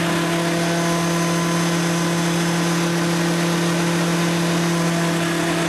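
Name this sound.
drone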